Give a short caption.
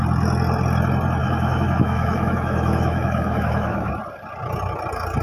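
Mahindra Arjun 555 DI tractor's four-cylinder diesel engine running as it tows a loaded trailer.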